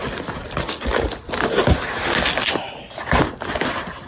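A cardboard shipping box pulled open by hand: cardboard and packing tape crinkling and tearing in a run of irregular crackles, with the sharpest ones a little under two seconds in and near the end.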